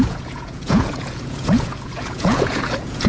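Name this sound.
catfish clonk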